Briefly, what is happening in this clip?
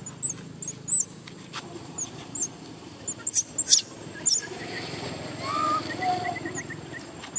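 Baby macaque giving short, high-pitched squeaks and chirps, scattered and irregular.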